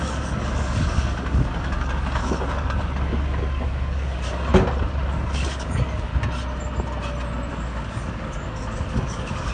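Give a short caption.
Heavy diesel earthmoving machinery running steadily under load, with a constant low engine drone and scattered metal clanks and rattles.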